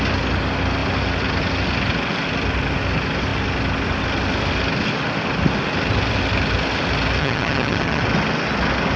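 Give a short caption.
Volvo EC 300 excavator's diesel engine running steadily as it works.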